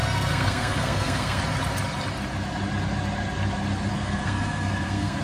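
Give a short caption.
A steady low mechanical hum, like a small motor running.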